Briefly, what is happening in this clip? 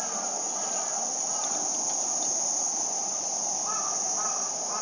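Insects droning steadily in a loud, high-pitched chorus.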